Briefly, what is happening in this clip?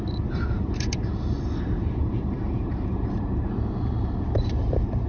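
Steady low rumble of a car, heard from inside the cabin, with a handful of sharp clicks, some in quick pairs.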